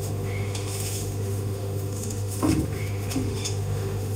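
Soft, wet handling sounds of raw minced meat being pressed by hand into a food chopper bowl, with a light knock a little before three seconds in, over a steady low hum.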